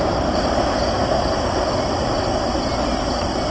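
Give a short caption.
Steady high-pitched trilling of insects over a low wash of distant noise that slowly fades away.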